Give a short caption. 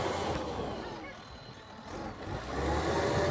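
JCB 3DX Super backhoe loader's diesel engine running under load as the backhoe arm works, with thin squealing tones that waver in pitch.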